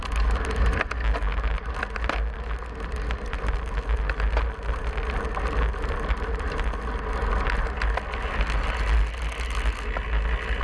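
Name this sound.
bicycle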